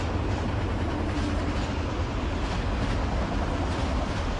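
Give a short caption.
Enclosed autorack freight cars rolling past close by at speed: a steady, loud rumble of steel wheels on rail, with a running stream of clicks and clanks from the wheels and the car bodies.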